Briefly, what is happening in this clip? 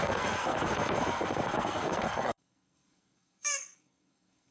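Loud wind and road noise from a moving pickup truck, heard at an open window.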